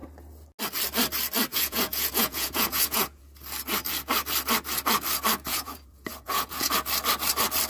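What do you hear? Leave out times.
Hand saw cutting bamboo in several bouts of quick back-and-forth strokes, with short pauses between bouts.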